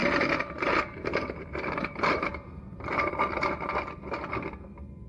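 Floor jack being worked under a car: about five rasping, squeaky metal strokes, roughly one a second.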